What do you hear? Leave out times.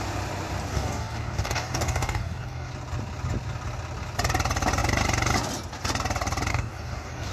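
Swaraj tractor's diesel engine revving hard and easing back, over and over, its pitch rising and falling, as it strains to pull a loaded trailer out of loose sand.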